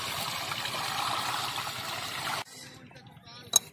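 Dung-mixed water poured steadily from a bucket into a tubewell pump's pipe through a cloth strainer, priming the pump before the diesel engine is started. The pouring stops abruptly after about two and a half seconds. Near the end there is one sharp metal click from a wrench on the pump fitting.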